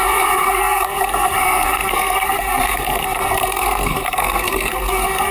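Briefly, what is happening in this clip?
Mountain bike riding downhill on a dirt trail: a loud, steady rush of wind on the microphone mixed with tyre and frame rattle.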